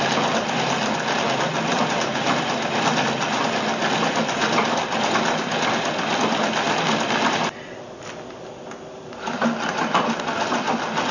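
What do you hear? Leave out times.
Treadle-driven Singer slant-shank sewing machine stitching free-motion with a spring-loaded darning foot hopping on the fabric and the feed dogs covered: a steady, rapid needle clatter.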